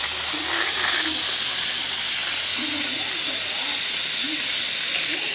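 Garden hose spray nozzle hissing steadily as a jet of water sprays onto leaf litter.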